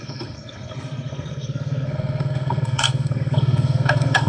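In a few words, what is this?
engine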